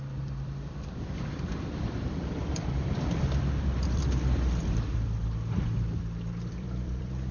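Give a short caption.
A 4x4 vehicle's engine pulling in low-range four-wheel drive with the revs held up, heard from inside the cab.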